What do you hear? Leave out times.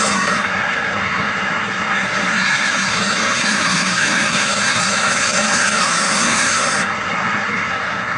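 Wood lathe running with a turning tool cutting across the face of a spinning ash disc: a steady rough cutting noise over the lathe's low hum.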